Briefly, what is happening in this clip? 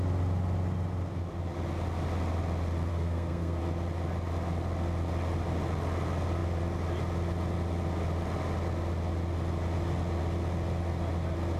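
Cessna Cardinal's four-cylinder Lycoming engine and propeller droning steadily in cruise, heard from inside the cabin.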